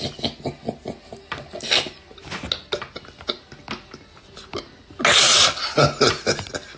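A man laughing, in short breathy pulses with a louder outburst about four and a half seconds in.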